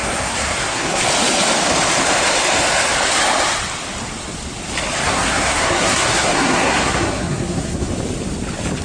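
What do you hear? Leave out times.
Small sea waves breaking and washing onto a sandy shore.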